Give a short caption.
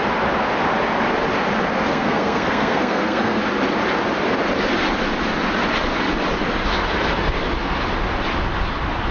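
Airbus A350-900's Rolls-Royce Trent XWB jet engines on landing approach: a steady jet roar with rushing air.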